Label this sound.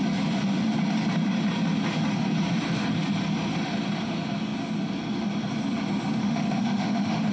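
freight train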